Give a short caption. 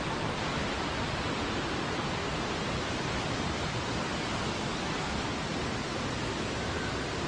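Waterfall rushing without a break: a steady, even hiss of falling water.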